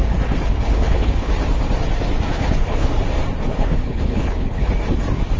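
Loud, steady running noise of a moving Indian Railways passenger train, heard from inside the coach, heaviest in the low end.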